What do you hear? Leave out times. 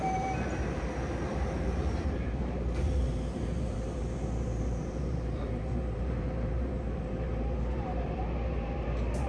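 Interior running sound of a Yokohama Municipal Subway 3000R-series train with Mitsubishi IGBT-VVVF traction equipment, heard inside the car in a tunnel: a steady rumble of wheels on rail with a steady hum.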